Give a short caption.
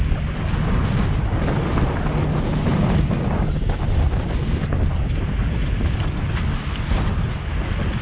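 Steady low rush of wind buffeting a GoPro action camera's microphone as a bicycle rides along city streets, with car traffic around.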